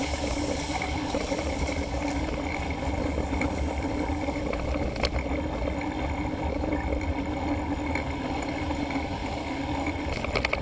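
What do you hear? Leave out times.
Mountain bike riding along a paved road, heard through a camera mounted on the bike: a steady low rumble of wind and tyres on the microphone.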